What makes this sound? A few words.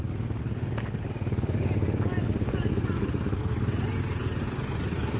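car engine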